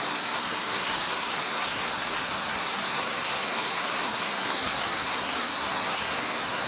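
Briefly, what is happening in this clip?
Waterfall: water cascading down rock slabs in a steady, even rush.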